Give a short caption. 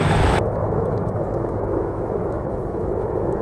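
CH-53K King Stallion heavy-lift helicopter's rotors and engines, a steady low rumble of the helicopter hovering under a sling load.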